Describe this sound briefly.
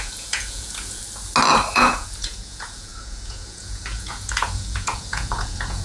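Raw peanuts deep-frying in hot oil in a steel mesh strainer, sizzling and crackling steadily.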